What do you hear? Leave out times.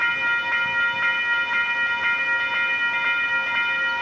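Level crossing warning bell ringing in a fast, even repeat, signalling an approaching train.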